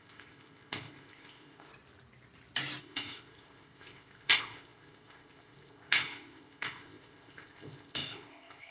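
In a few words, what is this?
ladle and pan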